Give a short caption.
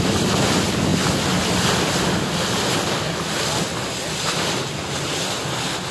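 Speedboat under way: a steady engine drone with water rushing against the hull and wind buffeting the microphone.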